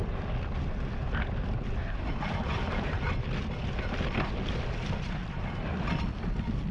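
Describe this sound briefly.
Wind rushing over a GoPro's microphone as a cyclocross racer rides at speed, with the bike rattling over rough ground.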